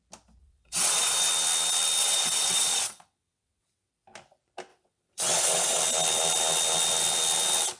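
Milwaukee Fuel cordless ratchet running twice, about two seconds each time, with a steady high whine, undoing the bolts that hold the plastic engine cover. A few light clicks come between the runs as the socket is set on the next bolt.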